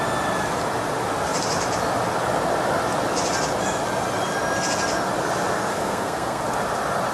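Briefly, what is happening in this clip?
Steady wind noise outdoors, a constant rushing hiss with no breaks.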